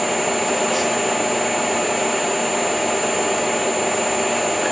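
Steady room tone: an even background hiss with a faint steady hum, and one faint tick about a second in.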